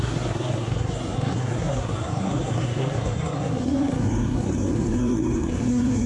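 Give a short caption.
Dirt bike engine running as the bike is ridden along a trail, revving up and down again and again.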